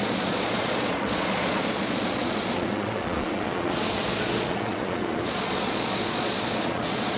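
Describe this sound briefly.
Air-fed gravity-feed spray gun spraying etching primer: a steady hiss in passes, broken by short gaps where the trigger is released between strokes.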